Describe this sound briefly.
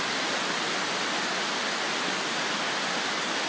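Steady rushing of a tall waterfall, its water dropping about 80 m into a rock pool: one even, unbroken hiss.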